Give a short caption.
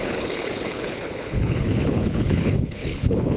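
Wind rushing over an action camera's microphone as the wearer skis downhill.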